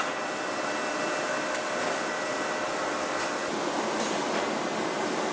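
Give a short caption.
Steel rolling mill machinery running as a hot bar passes through: a loud, steady industrial din with constant whining tones.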